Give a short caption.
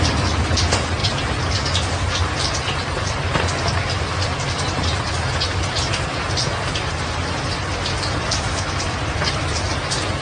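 Steady rain falling on a wet, puddled hard surface: a continuous hiss with many close individual drops ticking and splashing.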